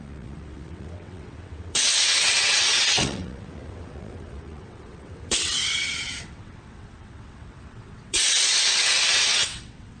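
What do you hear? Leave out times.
Air ride suspension's SMC solenoid valves clicking open and compressed air hissing through them as the rear Firestone airbags are filled and dumped in turn.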